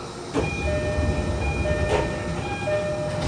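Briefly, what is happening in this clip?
The old-type door chime of an early-production E531 series train sounding as the sliding doors work: two runs of short repeated chime tones, each ending in a sharp knock.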